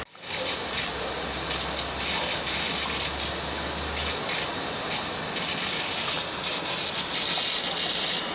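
Grass and weeds rustling and tearing as they are pulled up by hand, in uneven bursts over a steady high hiss.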